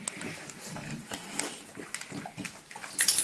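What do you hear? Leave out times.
A dog growling low in short spells, mixed with scuffling and sharp clicks on a tile floor; a few louder sharp sounds stand out.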